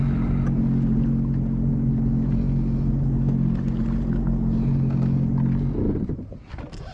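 Sea-Doo Fish Pro jet ski's three-cylinder Rotax engine running at a steady pitch while under way, then falling away about five and a half seconds in.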